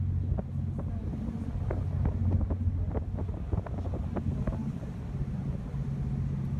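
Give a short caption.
A ferry's engine running at cruising speed, a steady low drone, with wind buffeting the microphone in irregular gusts and water rushing along the hull.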